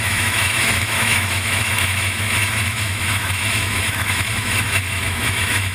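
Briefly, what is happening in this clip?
MTO Sport gyroplane's engine and pusher propeller running steadily with a strong low hum, heard through heavy wind buffeting on a camera hanging loose by its strap from the tail.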